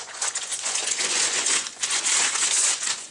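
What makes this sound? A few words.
plastic packaging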